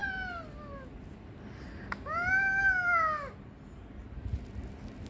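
Toddler's high-pitched, drawn-out vocal calls, twice, each rising and then falling in pitch, meow-like; the second is longer and louder.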